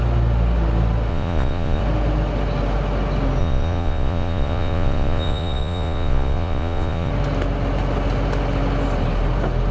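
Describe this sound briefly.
JCB wheel loader's diesel engine running under load, its speed rising and falling in steps as the loader digs into a manure heap and lifts its bucket, with a tractor engine running alongside.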